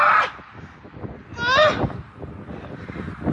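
A person's loud yell at the start, then a short, high, rising whoop about one and a half seconds in.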